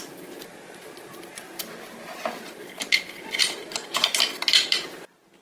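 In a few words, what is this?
ratchet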